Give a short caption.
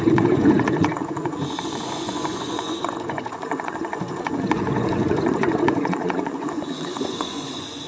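Scuba diver breathing on a regulator underwater.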